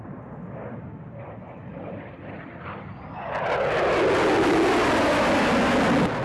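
F-35B Lightning II jet passing low and fast overhead: its F135 turbofan is heard at first as a moderate, steady jet noise, then about three seconds in it swells suddenly to a loud jet roar whose tone sweeps down and back up as the jet passes. The noise drops off abruptly near the end.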